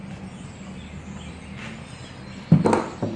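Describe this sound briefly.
Low-level handwork: needle-nose pliers fiddling a small steel piston-pin circlip into its groove on a motorcycle piston.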